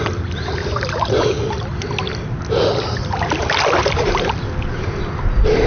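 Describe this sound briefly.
Pool water splashing and lapping close to the microphone as a swimmer treads water with an egg-beater kick, with breathy gasps between the splashes.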